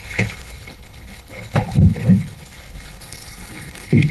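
Metal spatula stirring and knocking against an iron tawa of fried kurdai crumbs, a few short knocks with the loudest cluster about halfway through, over a faint steady sizzle from the pan on the wood fire.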